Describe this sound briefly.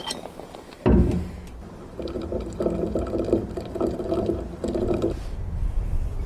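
Stainless stovetop kettle whistling at the boil on a camp stove, the whistle wavering up and down in pitch.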